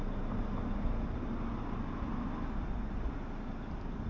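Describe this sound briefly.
Road traffic noise.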